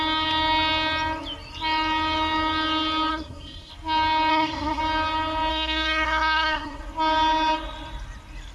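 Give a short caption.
WAP-7 electric locomotive's air horn sounding on one steady note.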